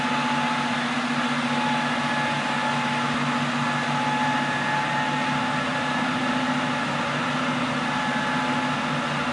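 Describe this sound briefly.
BTU/RTC PV-609 solar furnace running.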